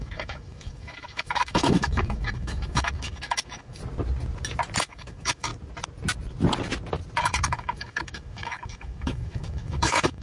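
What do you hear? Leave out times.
Metal hand tools clicking and clinking as a wrench and a slotted socket tool are handled and worked at the open engine case. There are scattered light ticks and a few sharp metallic clicks.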